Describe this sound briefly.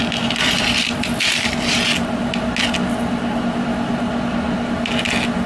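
Small metallic clicks and scrapes in irregular clusters as needle-nose pliers work the steel wire arms and snap swivels of a homemade umbrella rig, over a steady low hum.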